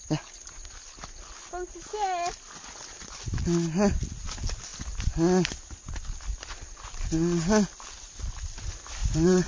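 Short pitched vocal calls, each bending up and down in pitch, repeating about every two seconds, over a steady high-pitched whine.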